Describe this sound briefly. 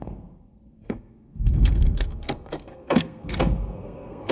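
Metal lever door handle being turned and rattled from the other side: a run of sharp clicks and knocks from the handle and latch, with low rumbles underneath, as the door is worked open.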